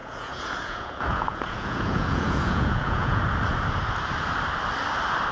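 Rushing noise of skating on ice heard through a player-worn action camera: wind across the microphone and skate blades on the ice, growing louder from about a second in.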